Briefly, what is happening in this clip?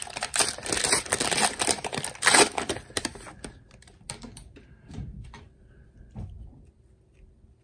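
Cellophane wrapper of a trading-card pack crinkling and tearing open.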